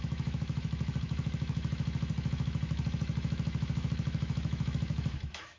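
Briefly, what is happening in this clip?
Honda ADV350 scooter's 330 cc single-cylinder engine started with its CVT belt and pulleys removed.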